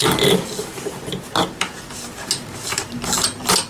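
Irregular metallic clicks and small rattles from the bobbin area of a vintage Pfaff 30 sewing machine as the bobbin is put back in and the bobbin thread recaptured, the loudest clicks near the start and near the end.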